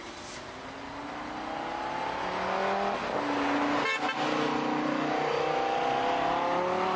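Lamborghini Huracán's V10 engine accelerating hard, getting louder and rising in pitch through the gears. The pitch breaks at upshifts about three and four seconds in, with a brief crackle at the second, then climbs again.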